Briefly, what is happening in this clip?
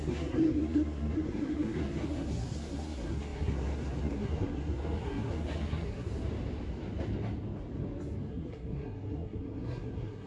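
Seibu electric commuter train heard from the driver's cab.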